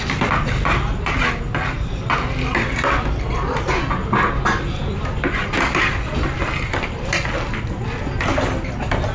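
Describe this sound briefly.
Spoons and forks clinking and scraping against plastic plates while children eat, a run of quick, irregular clicks.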